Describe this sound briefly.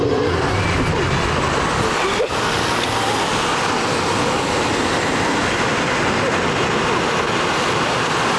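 Steady rushing, water-like noise on board the Timber Tower tumble-tower ride as it swings riders out over the water.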